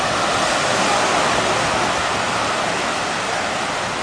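Small waves breaking and washing onto a sandy beach: a steady rush of surf that swells slightly about a second in.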